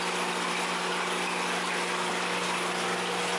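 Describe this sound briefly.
Aquarium filter and pump running: a steady rush of moving water over a low, even electric hum from the pump motor, with a couple of faint clicks.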